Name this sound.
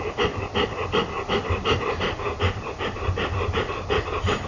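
dog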